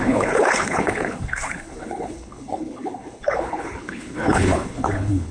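Small water sloshes and gurgles around an inflatable PVC boat, with irregular rustling and knocking as gear is handled in the boat.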